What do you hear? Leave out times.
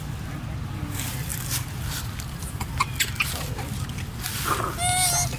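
A few sharp clicks.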